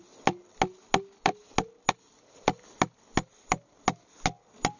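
A wooden-handled hammer driving a nail into an old wooden plank: about fifteen quick blows, roughly three a second, with a short pause near the middle. Over the first couple of seconds each blow leaves a short ringing note that rises in pitch.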